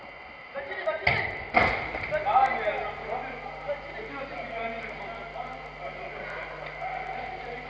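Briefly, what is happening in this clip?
Players' indistinct calls and shouts over an indoor small-sided football match, with dull thuds of the ball being kicked.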